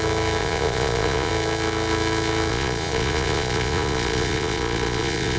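McDonald's ad outro audio run through a heavy distorting effect, turned into a loud, steady horn-like drone of held tones over a fast buzzing pulse in the bass.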